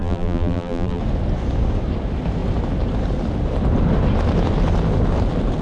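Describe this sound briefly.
Wind buffeting the camera microphone with a low rumble, over a steady hiss of rain on wet paving.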